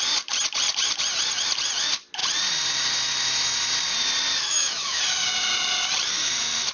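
Panasonic EZ7544 brushed cordless impact driver running unloaded. The trigger is blipped several times, then held for long runs with a short stop about two seconds in. The motor slows and speeds up again before stopping near the end. It runs smoothly, with no hammering.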